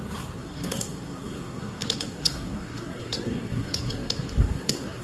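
Plastic Lego bricks clicking as small hands fit and press pieces together, a string of short, sharp clicks at irregular intervals.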